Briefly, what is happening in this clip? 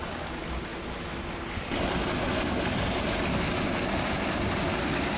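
Water pouring from a spout and splashing steadily into a stone tank.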